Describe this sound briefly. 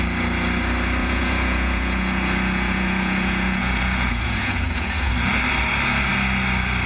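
Formula Vee racing car's air-cooled Volkswagen flat-four engine at racing speed.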